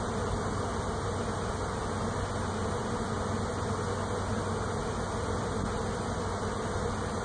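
A honeybee swarm in flight: thousands of bees buzzing in a steady drone as the swarm arrives at and moves into a new hive.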